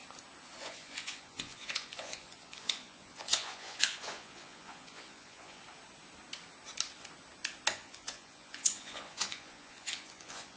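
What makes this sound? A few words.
3D printer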